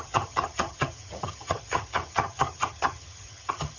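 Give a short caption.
Kitchen knife chopping fresh herbs on a plastic cutting board.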